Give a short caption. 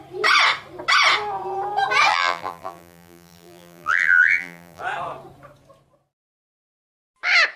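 Chickens calling.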